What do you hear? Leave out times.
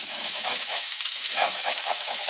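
Kimchi fried rice sizzling in a frying pan while it is stirred and scraped with a slotted plastic spatula, a steady hiss under irregular scraping strokes.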